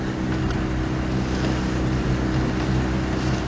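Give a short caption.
Coaching launch's motor running steadily at cruising speed, a low even hum, with a steady hiss of wind and water over it.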